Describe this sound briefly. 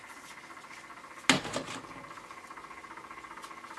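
Small electric cup-turner motor running steadily as it rotates a mug.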